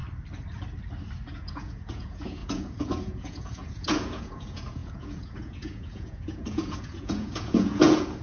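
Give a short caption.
An American bully dog moving about on grass close by.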